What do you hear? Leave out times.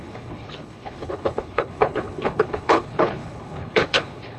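Sharp clicks in short, irregular bunches.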